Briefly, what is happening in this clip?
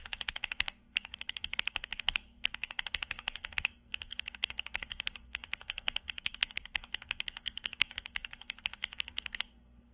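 Mechanical keyboard with Alpaca switches under Cherry-profile keycaps, the G and H keys pressed in quick runs of clacky keystrokes broken by brief pauses, ending in a longer run. The H key's north-facing switch rubs against its Cherry-profile keycap, so its strokes sound less crisp than the G's south-facing switch.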